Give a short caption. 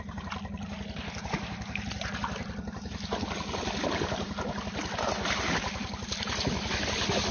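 Shallow river water splashing and sloshing as fish are caught by hand and handled in a plastic pot of water.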